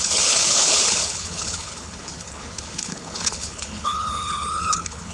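Leaves rustling for about the first second, then a few soft clicks, then one high, steady whistled animal call lasting about a second, about four seconds in.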